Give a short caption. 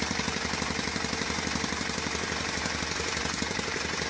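Wacker BS60-2 jumping-jack rammer running, its two-stroke engine driving a rapid, steady pounding of the foot against the ground.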